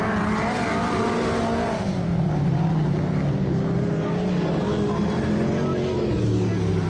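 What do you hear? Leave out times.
Two open-wheel speedway race cars lapping a dirt oval. Their engines rise and fall in pitch again and again as they come off the throttle into the turns and pull back onto the straights.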